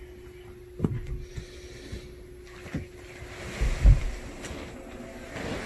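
Soft thumps and rustling as the person filming moves about with the phone, the loudest thump about four seconds in, over a faint steady hum.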